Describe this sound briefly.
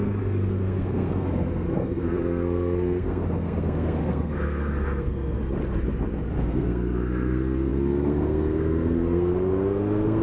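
Motorcycle engine running under way, its pitch climbing as it accelerates.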